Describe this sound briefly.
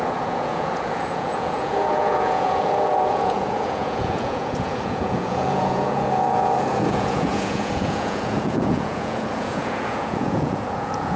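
Freight train of enclosed auto-rack cars rolling past: a steady rumble of steel wheels on rail.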